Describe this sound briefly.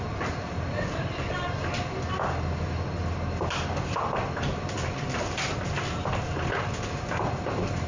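A spoon scraping and knocking against a dish while raw chicken pieces are stirred with seasoning powder.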